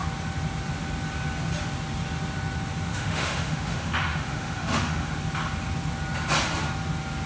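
Steady low rumble of a commercial kitchen's exhaust hood and wok burners, with a faint steady whine above it. About six short metal clatters, like utensils knocking on woks and pans, come through the middle and later part.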